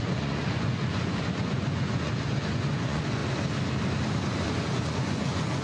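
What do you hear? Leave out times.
Freight cars of a long mixed freight train rolling past, with a continuous rumble and clatter of steel wheels on rail.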